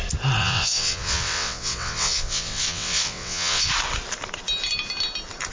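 Metal climbing gear (carabiners and protection on the rack) clinking and rattling as a piece of protection is placed in the rock. There are scrapes, a sharp knock about three and a half seconds in, and a brief metallic ring just after it.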